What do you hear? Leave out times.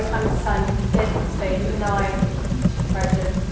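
A woman talking, heard from across a room with the words unclear, with a few short sharp knocks scattered among the speech.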